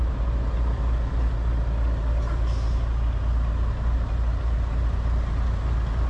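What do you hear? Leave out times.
Semi truck's diesel engine running steadily at low speed while reversing, heard inside the cab as a constant low rumble.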